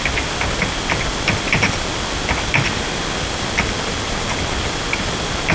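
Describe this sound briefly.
Typing on a computer keyboard: short, irregular bursts of key clicks with brief pauses between them, over a steady background hiss.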